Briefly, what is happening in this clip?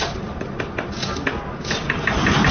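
Workshop tool sounds: scattered clicks and knocks.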